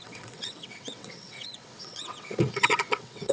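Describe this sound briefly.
Budgerigars chirping softly.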